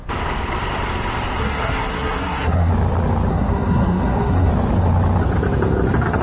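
Motorcycle on the move, heard as a steady engine rumble. The sound changes abruptly about a third of a second in, and again near three seconds in, where it becomes louder and deeper.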